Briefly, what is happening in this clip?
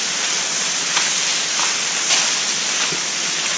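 Water running and dripping inside a concrete railroad tunnel, a steady rain-like hiss and patter of water streaming down the walls and onto the gravel floor. The sound changes abruptly a few times.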